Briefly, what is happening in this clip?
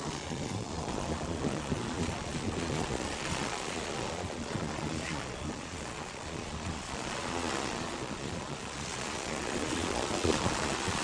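Ocean surf breaking and washing up a sandy beach, swelling and easing with each wave, with wind buffeting the microphone.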